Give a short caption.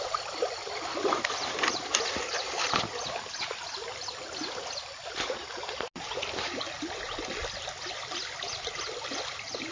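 Stream water running and trickling, with many small splashes and drips.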